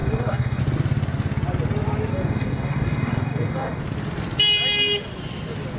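A vehicle engine idles close by in queued traffic, a steady low pulsing hum. About four and a half seconds in, a vehicle horn honks once, briefly, the loudest sound here. Voices murmur faintly beneath.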